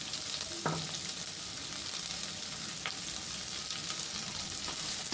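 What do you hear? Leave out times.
Chopped onions sizzling as they fry in hot mustard oil in an aluminium kadhai, with a spatula scraping and knocking against the pan as they are stirred.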